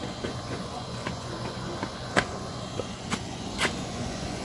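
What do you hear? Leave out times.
A few sharp clicks or taps over a steady background hiss.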